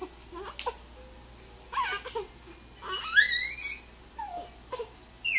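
Infant vocalizing: short babbles and whimpers, then a long rising high-pitched squeal a little past the middle and another high squeal near the end.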